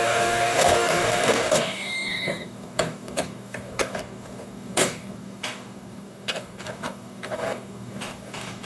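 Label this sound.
toy coin bank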